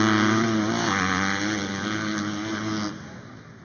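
An engine running at steady, slightly wavering revs, which drops sharply in level about three seconds in and then fades away.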